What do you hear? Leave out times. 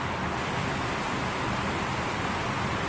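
Small waterfall cascades of a shallow stream pouring over low rock ledges: a steady, unbroken rush of splashing water.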